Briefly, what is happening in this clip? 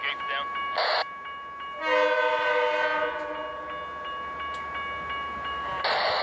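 BNSF GE diesel locomotives, an AC4400CW leading, sounding a multi-tone air horn in a series of blasts for a grade crossing.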